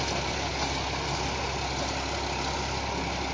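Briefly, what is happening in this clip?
Sonalika tractor's diesel engine running steadily under load while it pulls a Jaswant rotavator through the soil, the tiller's blades churning the earth.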